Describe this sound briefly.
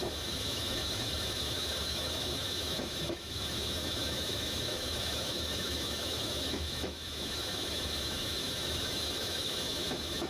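Passenger train running along the track, heard from the rear of the train: a steady rumble and hiss of wheels on rails, with occasional knocks over rail joints.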